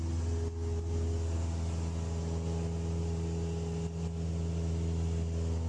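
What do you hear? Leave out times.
Single-engine high-wing light aircraft's piston engine and propeller running steadily in flight, heard from inside the cabin as a loud, even drone.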